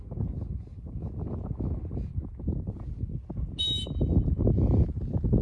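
Wind rumbling on the microphone, with one short, shrill blast of a dog-training whistle about three and a half seconds in, the stop signal to a retriever running a blind.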